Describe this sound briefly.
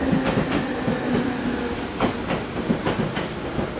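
Passenger train running, its wheels clicking irregularly over the rail joints over a steady rumble, heard from inside the carriage.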